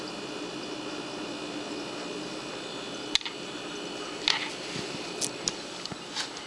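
Texas click beetle snapping: one sharp click about three and a half seconds in, a stronger click about a second later, then a few fainter clicks, over a steady room hum.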